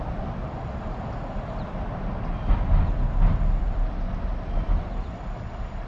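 Water released through a hydroelectric dam's turbines rushing in over river rocks as the river rises during power generation: a steady rushing, with a louder low rumble for about a second around two and a half seconds in.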